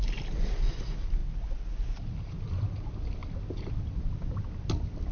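Steady low rumble of wind on the microphone, with water lapping against a fishing boat's hull. A single sharp click about four and a half seconds in.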